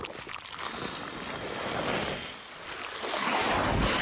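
Wet mud and water sloshing and swishing, swelling to a heavy wet splash about four seconds in, with a brief high squeak at the very end.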